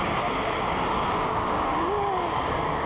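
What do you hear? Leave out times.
Airbus A319-112 jet engines (CFM56) at takeoff power during the takeoff roll and climb-out: a steady roar with a low, even hum under it.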